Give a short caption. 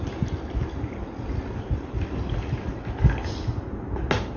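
Water poured slowly from a plastic mug into a clear jar of soil, a steady splashing trickle onto the soil.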